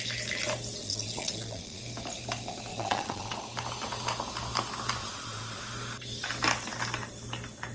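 Mountain Dew poured from a can into a tall glass of ice: a steady splashing pour of carbonated soda, with scattered small crackles in the later part.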